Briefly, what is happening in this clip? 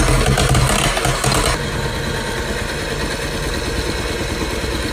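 Electric hand mixer running at slow to medium speed, its metal beaters whipping chilled cream in a stainless steel bowl.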